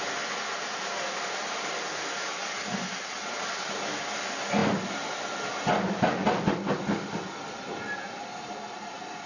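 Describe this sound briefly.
Steam locomotive moving off.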